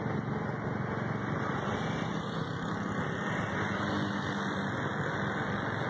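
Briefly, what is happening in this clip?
Steady running noise of a motorcycle being ridden along a road: the engine with a constant rush of wind and road noise over it.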